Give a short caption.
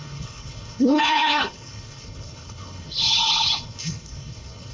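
Goat bleating.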